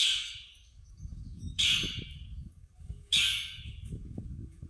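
An animal's harsh, high call, repeated three times about a second and a half apart, over a steady low rumble.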